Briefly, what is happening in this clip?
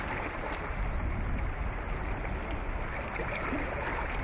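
Harbour ambience around sailing luggers: a steady wash of water and wind noise, with a low rumble that swells now and then.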